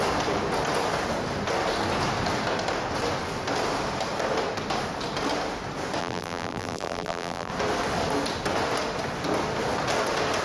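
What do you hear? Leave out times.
Hail storm: hailstones and rain pelting the house and patio in a dense, steady clatter of many small hits over a rushing hiss, heard through the window glass.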